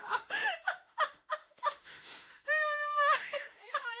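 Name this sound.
laughter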